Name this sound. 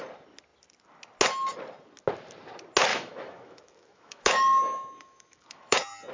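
pistol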